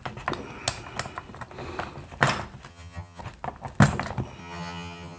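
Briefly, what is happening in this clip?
Small scrapes, taps and clicks of a metal hand tool working at a printed circuit board.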